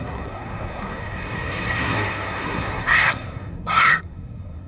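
A rush of wind and road noise from a moving car, then a young boy shouting twice from the car's open sunroof, two loud high cries about three and four seconds in, the second rising and falling in pitch.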